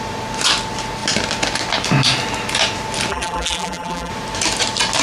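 Thin clear plastic bags crinkling and small plastic toy figures clicking as they are handled: irregular crackles and clicks, with a thicker cluster near the end.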